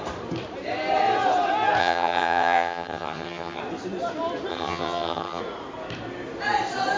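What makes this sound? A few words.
whistle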